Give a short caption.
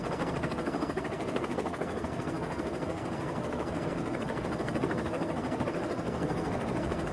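Helicopter rotor noise: a loud, rapid, continuous chopping with a steady hum beneath it, from a helicopter hovering close overhead during a cable hoist.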